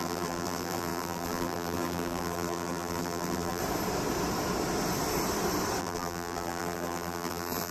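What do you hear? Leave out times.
Steady jet aircraft noise on an airport apron: an even, unbroken roar with no distinct events.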